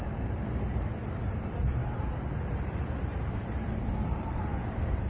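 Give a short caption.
Steady chorus of night insects such as crickets, a high even trill, over a low steady rumble.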